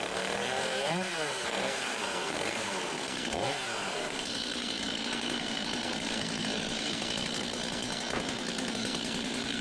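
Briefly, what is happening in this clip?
Stihl 260 two-stroke chainsaw mounted on a lever-operated firewood chunker, running throughout and revving up and back down with each cut through slab wood.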